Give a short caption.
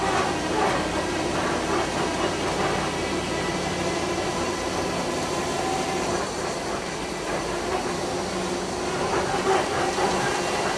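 Safari truck's engine running steadily as it drives along a dirt track, heard from inside the vehicle.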